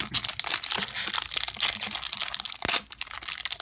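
Foil wrapper of a Topps trading card pack crinkling and crackling as it is pulled from the box and handled, with a sharp snap about two and a half seconds in.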